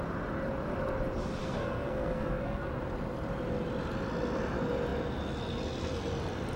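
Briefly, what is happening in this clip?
An engine running steadily: a constant drone that sinks slowly in pitch, over a heavy low rumble.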